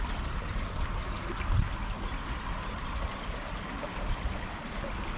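River water running and trickling steadily, with a low rumble and a brief low thump about two seconds in.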